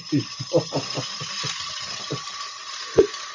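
A bowl gouge cutting the rim of a wooden bowl spinning on a wood lathe, with a steady hiss of shavings coming off the wood. A single sharp click comes about three seconds in.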